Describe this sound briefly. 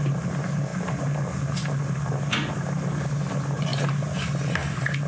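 A steady low machine hum throughout, with scattered clicks, knocks and wet handling noises as pieces of goat meat are packed into a pressure cooker.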